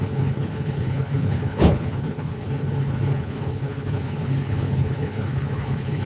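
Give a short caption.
Steady low hum of a kitchen fan.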